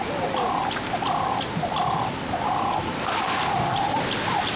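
A bird calling over and over, a short mid-pitched call about every two-thirds of a second, with faint high ticks between the calls. A brief hiss comes a little past the middle.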